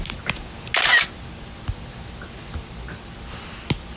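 iPad screenshot shutter sound, a short camera-shutter click about a second in, with a few light clicks just before it and one sharp tap near the end.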